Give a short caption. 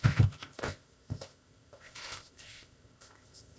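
A colouring book being closed and moved off the desk.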